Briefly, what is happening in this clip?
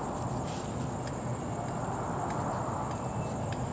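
Crickets chirping in a steady high trill, with a few faint sharp taps.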